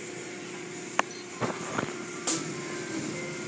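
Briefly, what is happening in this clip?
Automatic car wash heard from inside the car: a steady hiss of water and foam spraying onto the car over a constant machine hum.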